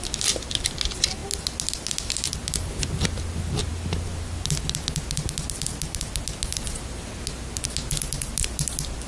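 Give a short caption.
Two clear plastic pens tapped and rubbed against each other close to the microphone: clusters of quick, light clicks and scratchy taps, with short pauses between the clusters.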